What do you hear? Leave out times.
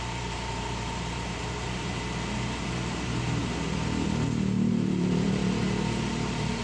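Road traffic: steady engine noise.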